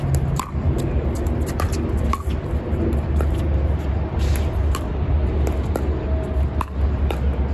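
Pickleball paddles hitting a plastic pickleball during a rally: a string of sharp pops at an uneven pace, some half a second apart, some nearly two seconds apart, a few with a short ring. A steady low rumble of wind on the microphone runs underneath.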